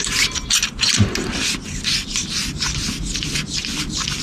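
Bobcat control-valve actuator being screwed back together by hand: quiet, irregular scraping and rubbing of the tube turning in the actuator body, with small clicks.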